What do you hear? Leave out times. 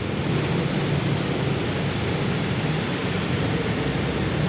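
Steady hiss of a heavy downpour, mixed with tyres of passing cars and vans swishing on the flooded road and their engines running.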